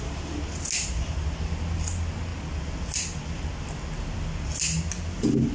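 Scissors snipping through strands of yarn doll hair to cut a fringe: a handful of separate crisp snips, the clearest about one, three and five seconds in, with fainter ones between.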